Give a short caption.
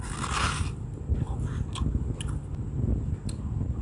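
Close-miked chewing of freezer frost: a steady low crunching.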